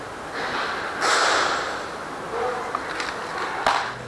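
A sharp, noisy breath close to the microphone about a second in, then a single sharp click near the end.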